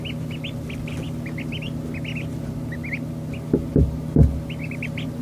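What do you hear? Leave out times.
Two-day-old ducklings peeping: a steady run of short, high chirps from several birds, over a steady low hum. A few sharp knocks break in.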